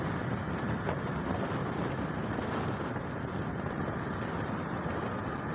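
Motorcycle engine running steadily while riding along an unpaved gravel road, mixed with wind and road rumble.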